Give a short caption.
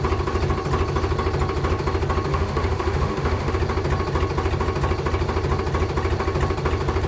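Small motor of a miniature model machine running steadily, with a fast, even pulse and a steady whine.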